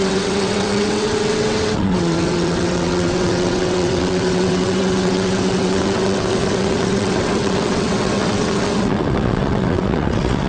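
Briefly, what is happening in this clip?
1957 Lotus Seven S1's engine driven hard up a hillclimb, heard from the open cockpit.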